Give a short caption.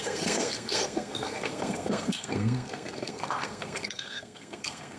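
Chopsticks and spoons clicking and clinking against ceramic bowls and plates during a meal, many small irregular taps, with wet sounds of stew being spooned from the bowl.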